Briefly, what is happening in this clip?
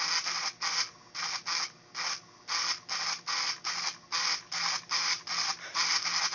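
A 3D-printed pen plotter drawing, its plastic gear-and-rack axes driven by small electric motors. It starts with a steady motor hum.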